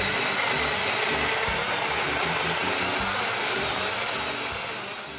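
Small battery-powered portable blender running steadily, its blade whirring through a thin mix of apple, orange and kiwi with added water. It fades out near the end.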